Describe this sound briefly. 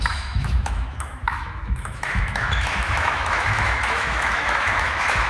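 Table tennis ball clicking off bats and the table in a rally, a string of sharp hollow hits, some with a short high ring.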